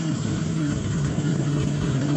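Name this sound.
engine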